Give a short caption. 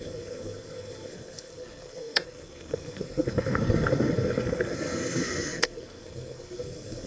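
Scuba diver breathing through a regulator underwater.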